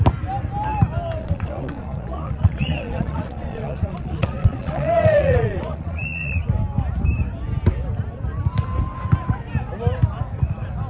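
Players' voices calling and shouting during a grass volleyball rally, with one loud, long falling shout about halfway. Several sharp smacks of hands hitting the volleyball are heard between the calls.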